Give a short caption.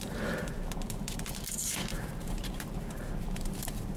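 Dry onion skin crackling and tearing as it is peeled off with a knife, in irregular short scratches.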